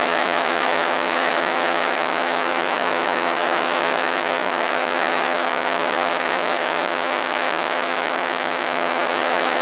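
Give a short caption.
Ocean surf washing on a rocky shore: a steady, even rush of waves with only slight swells and no distinct breakers.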